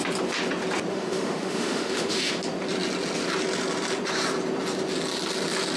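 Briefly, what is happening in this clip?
Sheet of paper rustling and scissors snipping as a paper template is cut out, with a few sharp clicks, over a steady low hum.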